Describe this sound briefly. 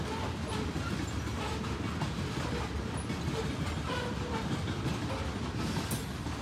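Freight train cars rolling past close by: a steady rumble of wheels on rail, with a few sharp clicks of wheels over rail joints.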